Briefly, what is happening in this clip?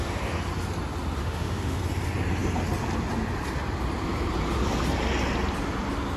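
Hiroden Green Mover LEX low-floor tram rolling slowly through a curved junction, heard against steady street traffic with a low rumble.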